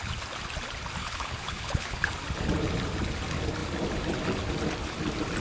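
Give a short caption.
Heavy thunderstorm rain falling steadily.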